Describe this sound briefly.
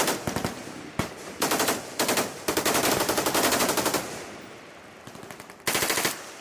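Machine guns firing on full auto.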